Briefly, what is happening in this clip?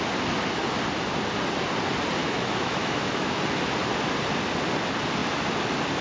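Waterfall cascading over rocks: a loud, steady rush of falling water.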